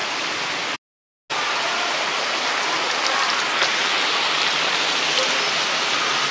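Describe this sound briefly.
Steady hiss of outdoor background noise.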